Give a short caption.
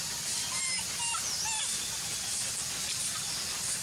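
A few short, high animal squeaks and chirps, some gliding in pitch, over a steady low background hum.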